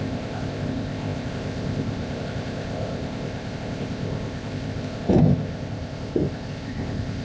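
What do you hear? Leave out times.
Bowling alley sounds.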